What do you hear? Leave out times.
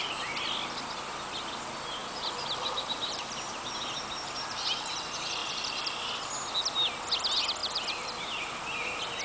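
Chorus of small songbirds chirping and trilling throughout, high-pitched and overlapping, over a steady faint background hiss of an open meadow.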